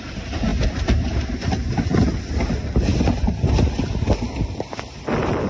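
Plastic kayak hull sliding fast down a snowy, grassy hill: a loud continuous rumbling scrape with many rattling knocks as it runs over dry grass and bumps, and a burst of hissing about five seconds in.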